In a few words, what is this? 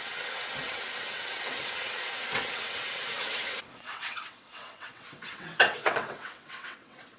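faucet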